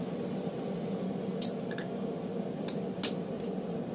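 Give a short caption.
Blacksmith's tongs and a hot D2 steel blank knocking against a steel tool block in a scatter of sharp metallic clicks and taps, spaced unevenly, about ten in all. A loud steady rushing noise runs underneath.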